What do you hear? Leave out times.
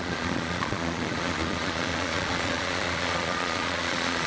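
Cat 385BL excavator's diesel engine running steadily under load while it swings and digs, with a few short knocks from the work.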